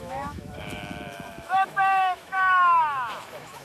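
A person calling out the name "Rebecca" in a high, loud shout in three syllables, the last held long and falling in pitch at the end.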